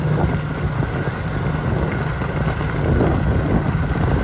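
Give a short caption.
A small engine running steadily at an even pitch.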